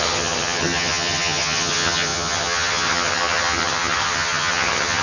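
Steady rushing of a jungle waterfall, with a couple of faint low bumps from the phone being handled.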